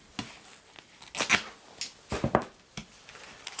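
Hands pressing gaffer tape onto plastic Venetian-blind slats and handling the taped strip: a string of short, sharp taps and crackles, about half a dozen, with quiet rustling between them.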